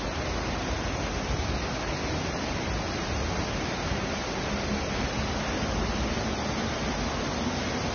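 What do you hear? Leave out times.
Heavy rain pouring down steadily, an even hiss of rain on leaves and the street.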